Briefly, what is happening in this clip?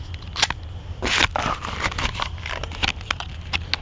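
A pistol holster being handled close by.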